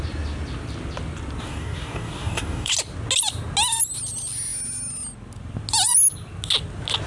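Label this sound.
monkey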